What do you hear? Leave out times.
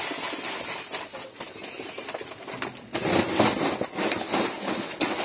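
A paper feed sack rustling and crinkling as it is handled and emptied, with pig feed pellets pattering. A few louder rustles and a sharp click come later on.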